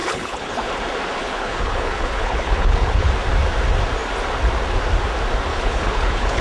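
A shallow, rocky mountain river rushing steadily, with a low rumble joining about one and a half seconds in.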